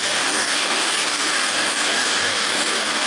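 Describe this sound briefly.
John Deere 5320 tractor's diesel engine running steadily under load, driving a John Deere 270 disc mower through standing grass hay, heard from the tractor seat.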